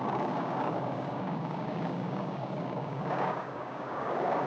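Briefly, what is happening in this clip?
Jet engine noise from Grumman F11F Tiger fighters flying past.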